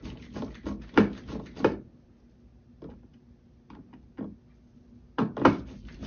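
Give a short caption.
Handling noise of an M.2 SSD being unscrewed and lifted off a desktop PC motherboard: scattered light clicks and knocks of a screwdriver and gloved hands against the board and sheet-metal case.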